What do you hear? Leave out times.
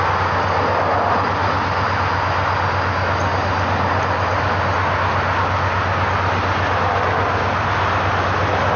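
Norfolk Southern GE C40-9W and C40-8W diesel locomotives running as they slowly pull a ballast train forward. Their engines give a steady low hum under a rumble that swells and eases now and then.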